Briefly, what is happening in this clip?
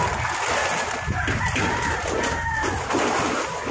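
Large plastic tarpaulin rustling and crinkling as it is lifted and shaken.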